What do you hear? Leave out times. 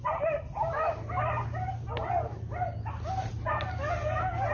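A pack of beagles baying on a rabbit's trail.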